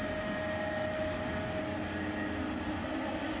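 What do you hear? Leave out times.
Tracked hydraulic excavator's diesel engine running steadily as the machine digs, with a high tone that comes and goes and shifts in pitch, and a few sharp knocks.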